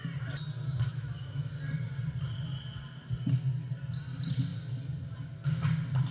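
Volleyball rally in a gym: sharp hits of hands on the ball, the loudest a spike near the end, and sneakers squeaking on the hardwood court, echoing in the large hall over a steady low hum.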